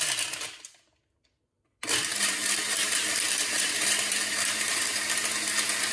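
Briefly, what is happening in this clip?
Panasonic countertop blender crushing ice for a smoothie.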